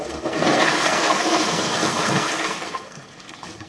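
A flush toilet with a wall-mounted high cistern, original to the 1963 building, flushing: a rush of water that dies away after about three seconds.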